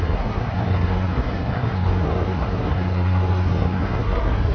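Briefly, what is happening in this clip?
NJ Transit bilevel passenger coaches rolling slowly past along the platform track.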